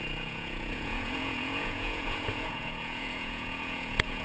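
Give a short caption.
Yamaha WR450F dirt bike's four-stroke single-cylinder engine running at fairly steady, moderate revs, its pitch wavering up and down over the rough track. A few brief low thumps stand out.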